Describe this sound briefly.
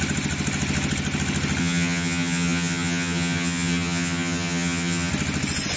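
Band sawmill running with its band blade cutting lengthwise through a dry teak log: a steady, loud machine hum with the hiss of the blade in the wood.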